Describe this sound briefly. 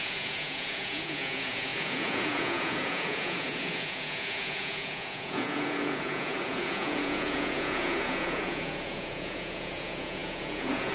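Freshly overhauled 16K20 lathe running, its headstock gearbox and spindle giving a steady mechanical whine and hiss.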